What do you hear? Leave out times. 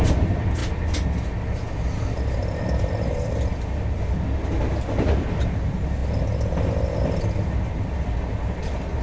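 Sampoorna Kranti Special passenger coach running at speed, heard from inside: a steady low rumble of wheels on the rails.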